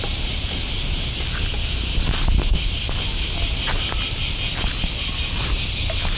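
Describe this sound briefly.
A steady, high-pitched chorus of insects that never lets up. Light clicks and knocks are scattered through it.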